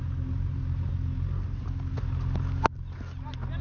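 A single sharp crack about three seconds in, a leather cricket ball struck by the bat, over a steady low rumble, with shouting starting just before the end.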